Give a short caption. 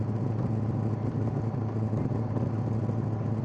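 Steady drone of engine and tyre noise heard from inside a moving vehicle, with a strong low hum.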